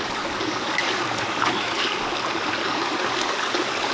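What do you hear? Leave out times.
Shallow rocky stream flowing steadily.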